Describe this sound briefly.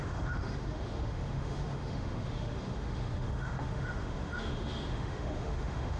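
Electric locomotive hauling a goods train, approaching at low speed: a steady low rumble. Birds chirp and call over it.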